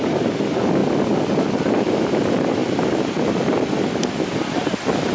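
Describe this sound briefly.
Small firecrackers going off.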